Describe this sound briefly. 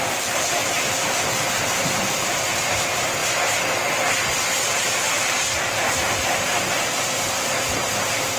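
Canister pet grooming blower dryer running steadily, air rushing out of its hose over a steady motor whine.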